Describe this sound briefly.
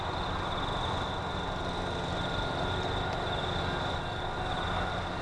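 Diesel-hauled freight train passing: locomotive engines rumbling and wagon wheels running on the rails, with steady high-pitched tones over the top.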